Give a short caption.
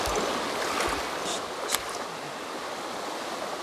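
Shallow stream flowing over a pebble bed: a steady rush of water.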